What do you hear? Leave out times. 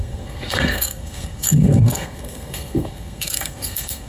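Small scissors snipping through felt.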